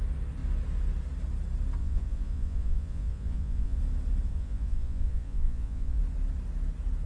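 Porsche flat-six engines idling, a steady low rumble heard from inside a car's cabin.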